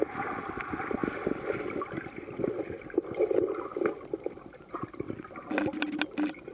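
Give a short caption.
Flowing stream water heard through a waterproof camera held under the surface: a muffled, gurgling rush with many small clicks and knocks. A low steady tone comes and goes several times.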